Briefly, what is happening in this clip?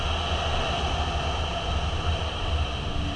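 Motorcycle running at a steady cruising speed, with heavy wind rumble on the microphone over the engine's hum.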